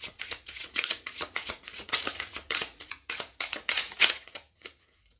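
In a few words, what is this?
playing cards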